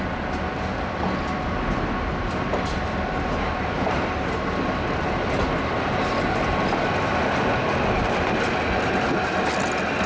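Conrail diesel freight locomotives running past at close range, with steady engine noise and scattered clicks from the wheels on the rails, growing a little louder as they draw level.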